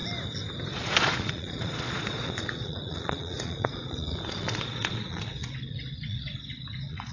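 Footsteps rustling and crunching through thick dry brush, with scattered snaps of twigs toward the end. Behind them an insect chorus keeps up a steady high drone.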